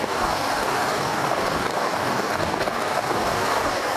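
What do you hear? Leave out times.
Steady wind rush blasting the microphone together with the drone of a Stearman biplane's radial engine in cruising flight, as heard from the open cockpit.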